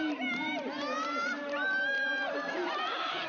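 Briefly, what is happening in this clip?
Crowd of spectators cheering and shouting, many voices overlapping.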